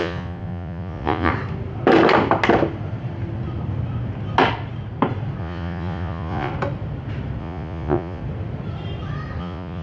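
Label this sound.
plastic bottle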